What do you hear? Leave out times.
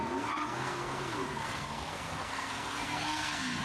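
Pickup truck doing donuts: its engine revs up and down again and again while the rear tires squeal and skid on the pavement.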